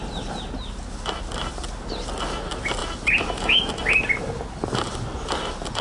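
Wild birds calling: a run of quick, high, falling chirps near the start, then a louder group of four short calls a little past the middle, with faint scattered clicks in between.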